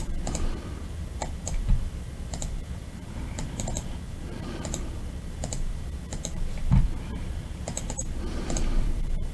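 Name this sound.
computer mouse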